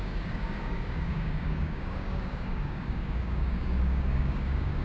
Beitou, Taipei - MRT train
MRT trains through, Sony PCM D50 + Soundman OKM II